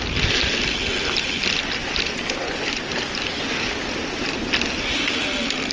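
Cube AMS 120 mountain bike rolling over a muddy dirt trail: steady tyre noise with the bike rattling, and a few sharp clicks and ticks from the bike about four and a half to five and a half seconds in.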